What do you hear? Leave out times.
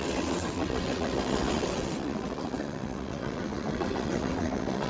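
BNSF freight cars rolling past.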